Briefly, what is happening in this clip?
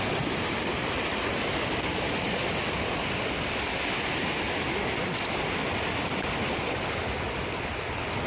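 Surf washing steadily onto a sandy beach, an even rushing noise.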